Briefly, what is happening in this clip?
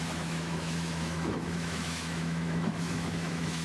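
Motorboat engine running steadily, heard from on board, with water rushing past and wind on the microphone; a few short knocks stand out here and there.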